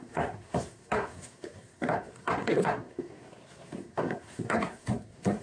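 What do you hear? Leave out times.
Heavy cleaver mincing raw meat by hand on a thick wooden chopping block.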